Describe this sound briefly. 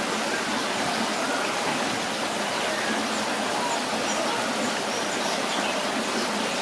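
Birds chirping over a steady rush of running water.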